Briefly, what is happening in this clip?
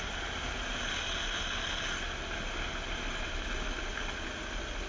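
Copperhead surface-drive mud motor running steadily, driving the boat along.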